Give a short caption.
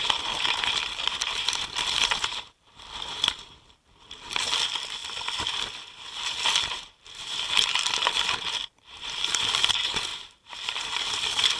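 Water rushing and crackling against an underwater camera housing as it is towed along the seabed on a trolling line.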